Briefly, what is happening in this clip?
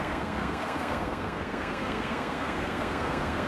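Heavy storm surf breaking on rocks and against a harbour breakwater, a continuous rush of water that swells each time a big wave breaks. Strong wind buffets the microphone throughout.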